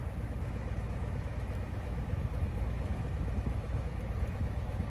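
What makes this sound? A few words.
motorcycle engine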